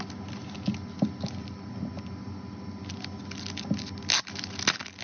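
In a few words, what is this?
plastic packaging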